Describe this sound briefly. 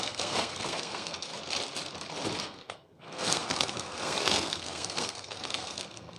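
Plastic courier mailer and polythene garment wrapping crinkling and rustling as they are handled and pulled open.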